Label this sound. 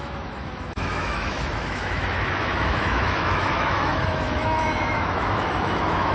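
cat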